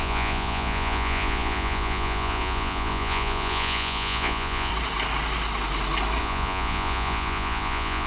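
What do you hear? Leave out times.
Excavator's heavy diesel engine running steadily, with a few faint knocks.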